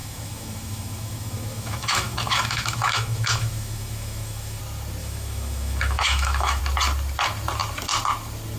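Plastic parts of a Trixie dog activity puzzle clicking and knocking as cats paw and nose at it for treats, in two quick runs of several sharp taps, about two seconds in and again about six seconds in.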